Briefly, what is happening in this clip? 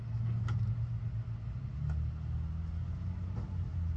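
A tow truck's engine running steadily close by, its low hum stepping up and down in pitch a few times.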